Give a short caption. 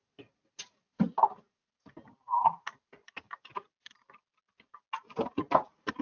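Irregular clicks and taps with a few dull knocks.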